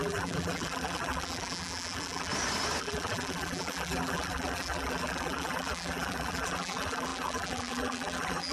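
Engine of a longtail tour boat running steadily while the boat is under way.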